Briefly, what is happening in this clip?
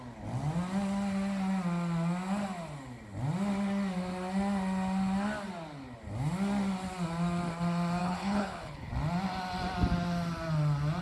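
Two-stroke chainsaw cutting branches from a wind-blown tree.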